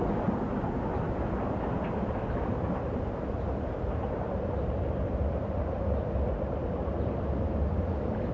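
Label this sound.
train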